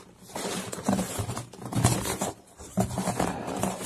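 A cardboard shipping box handled and turned over by hand: irregular rustling and scraping of cardboard in short bursts.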